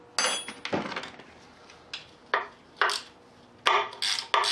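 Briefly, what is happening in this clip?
Metal wrench knocking against the lifter side cover of a Cummins diesel engine block to break it loose: scattered metallic clanks.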